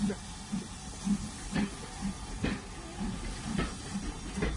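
Steam train moving off, its coaches rolling close past with a steady hiss and a regular low beat about twice a second, plus a few sharper clicks.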